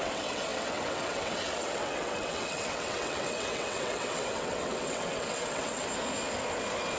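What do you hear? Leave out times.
Jet engines of an Airbus A320-family airliner at takeoff thrust, a steady loud rush as it rolls down the runway.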